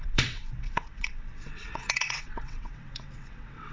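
Handling noises from an aerosol spray-paint can being turned over in the hands among plastic packaging: scattered light taps and clicks, with a short crackly cluster about two seconds in, over a steady low hum.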